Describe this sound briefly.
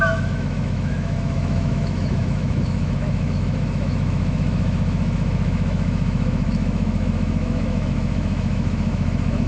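Engine of a small Plymouth switcher locomotive running steadily at a low, even speed.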